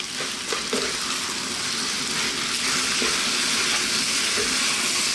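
Fusilli in tomato cream sauce sizzling steadily in a hot frying pan as a slotted spoon stirs and tosses it, with a few soft knocks of the spoon in the pan.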